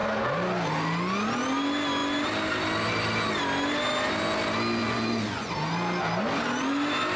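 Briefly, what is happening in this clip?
The Nissan 200SX S13's swapped-in R35 GT-R VR38DETT twin-turbo V6, heard from inside the cabin, revving hard while drifting.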